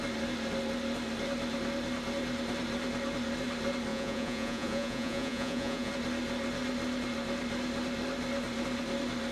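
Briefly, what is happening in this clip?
1987 Kawasaki X2 jet ski's two-stroke engine running at a steady speed on a stand out of the water, fed cooling water from a garden hose. Its pitch holds steady throughout.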